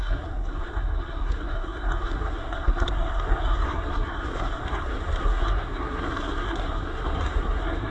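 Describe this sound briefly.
Steady noise of an electric mountain bike riding an enduro trail, heard from a camera on the bike or rider: wind buffeting the microphone, with tyre and bike noise and a few sharp clicks.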